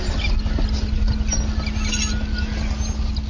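A wet gill net being hauled by hand over the side of a small boat, with light, irregular knocks and clicks over a steady low hum and a low rumble.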